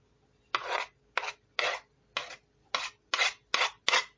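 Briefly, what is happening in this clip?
Chopped ham and scallions scraped off a wooden cutting board into a frying pan.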